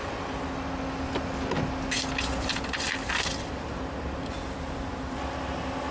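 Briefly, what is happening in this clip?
A car engine runs steadily.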